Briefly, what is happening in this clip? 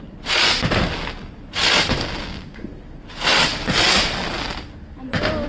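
Silver Spirals 16-shot firework cake firing shot after shot.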